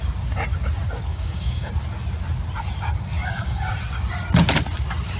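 German Shepherd detection dog searching on a leash around a metal cabinet, with faint whines and movement sounds. About four and a half seconds in comes a single sharp knock as the dog paws at the cabinet.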